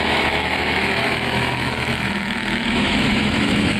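A pack of pure stock dirt-track race cars running hard together, their engines a steady, loud drone that dips briefly about two and a half seconds in before picking up again.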